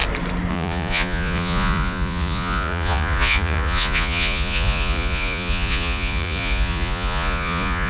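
Steady low hum of distant road traffic, with a few sharp clicks in the first half as the spinning rod and reel are handled for a cast.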